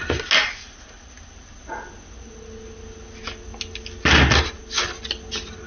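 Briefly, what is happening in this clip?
A small metal needle file scraping a tiny cast metal part in short, irregular strokes to smooth off casting blemishes, with a few louder scrapes among them. The sound is fairly quiet.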